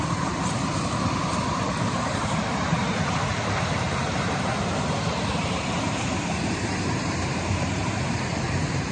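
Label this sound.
creek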